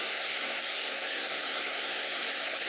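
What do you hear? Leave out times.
Steady, loud rush of a waterfall and river rapids.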